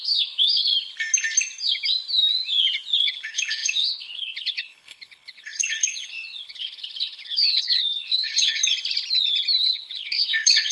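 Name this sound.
shrike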